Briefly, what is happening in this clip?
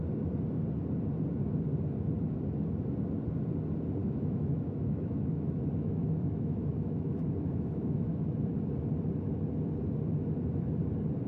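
Steady in-flight cabin noise of an Airbus A319-100 on approach, heard from a window seat over the wing: the jet engines and rushing airflow make an even, mostly low-pitched rumble with a fainter hiss above it, unchanging throughout.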